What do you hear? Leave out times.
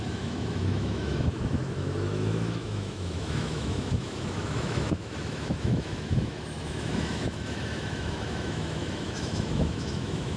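Motorcycle running on the road, heard from the rider's seat.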